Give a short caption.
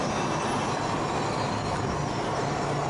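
Cabin noise of a 1998 Ford E-350 van cruising at highway speed.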